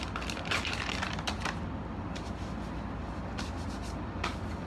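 Small plastic drink bottles handled on a wooden table: a run of crackling and clicking plastic with light knocks for about two seconds, then a few single clicks.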